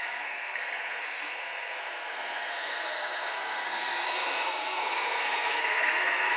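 Two 1:14-scale radio-controlled trucks, a Tamiya Scania R470 and a Premacon Mercedes-Benz SK 3544 8x8, driving: a steady whine of their electric drive motors and gearing, its pitch drifting slowly. It grows louder through the middle of the run.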